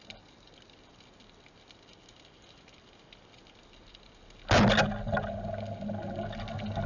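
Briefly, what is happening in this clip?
A speargun fires underwater.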